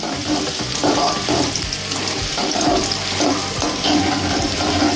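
Sliced shallots sizzling in hot cooking oil in a metal wok while a metal spatula stirs and scrapes them across the pan, with a couple of sharp clinks of the spatula about three and a half seconds in. The shallots are being sautéed until fragrant, the first step of a stir-fry.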